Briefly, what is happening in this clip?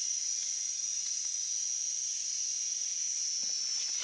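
Steady, high-pitched insect drone, one unbroken tone with a hiss above it, filling the forest air.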